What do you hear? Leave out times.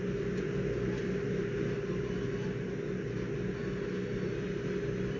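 Steady hum and air hiss of a parked car, heard inside the cabin.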